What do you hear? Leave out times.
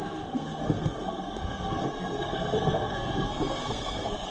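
Underwater sound of a scuba diver's regulator breathing.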